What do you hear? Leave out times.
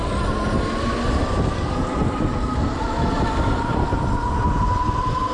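Electric hub motor whining while riding.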